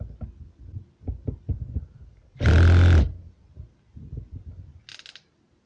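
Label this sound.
drill-driver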